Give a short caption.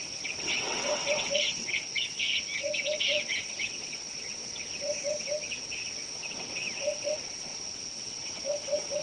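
Birds chirping and twittering in bursts.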